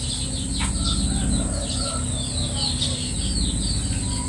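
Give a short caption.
Outdoor ambience of birds chirping in quick, repeated twitters throughout. A steady high-pitched tone runs behind them, over a low rumble.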